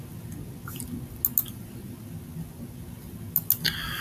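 Computer mouse button clicking: two quick double clicks about two seconds apart, with near silence between them.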